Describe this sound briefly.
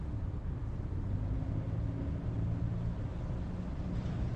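Street traffic heard from a moving bicycle: motor vehicle engines running close by over a steady rush of road and wind noise.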